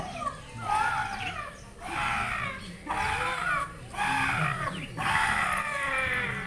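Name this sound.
singing voices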